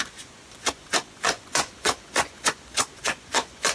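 Tarot deck being shuffled overhand by hand, each small packet of cards dropping onto the deck with a short click, about three a second, starting about a second in.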